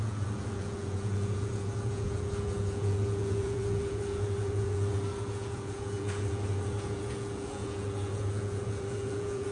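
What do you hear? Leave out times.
Commercial washing machine running, its motor and drum giving a steady low rumble with a constant whine over it.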